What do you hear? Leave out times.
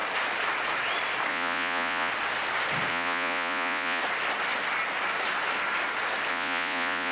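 Studio audience applauding steadily as the mystery guest signs in.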